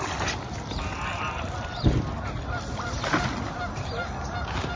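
Geese honking repeatedly in the background, a series of short arched calls, with a dull thump about two seconds in.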